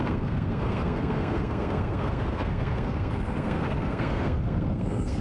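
Motorcycle riding noise: steady wind buffeting the microphone over engine and road noise, loud and dense at the low end.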